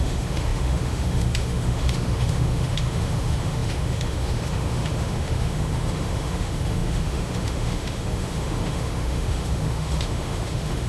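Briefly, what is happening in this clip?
Steady rain falling during a thunderstorm, with irregular sharp ticks of single drops striking close by and a steady low rumble underneath.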